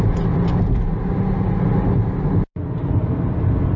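Steady road and engine noise inside a car's cabin at highway speed: a low rumble with tyre hiss. It cuts out for a split second about two-thirds of the way through, then carries on.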